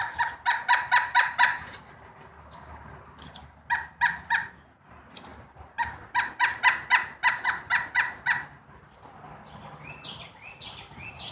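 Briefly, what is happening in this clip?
Large woodpecker calling.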